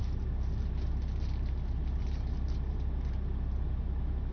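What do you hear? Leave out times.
Steady low rumble of a semi truck's diesel engine idling, heard from inside the sleeper cab, with light crinkling of a plastic zip-top bag being handled.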